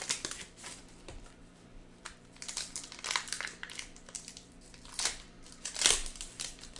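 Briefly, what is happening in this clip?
Upper Deck Goodwin Champions card-pack wrappers crinkling and being torn open, with scattered clicks and rustles of handling.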